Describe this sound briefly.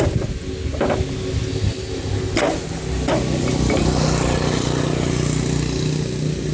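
Bricks knocking and clattering as they are loaded into a metal wheelbarrow.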